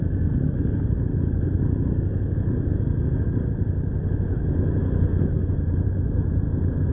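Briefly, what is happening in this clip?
Motorcycle engine running steadily at low speed as the bike moves off and rides through town streets, heard through a helmet-mounted camera.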